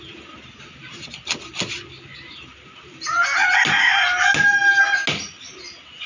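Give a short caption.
A large knife chopping a barracuda into steaks, striking the wooden block several times.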